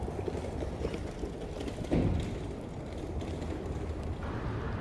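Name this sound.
street ambience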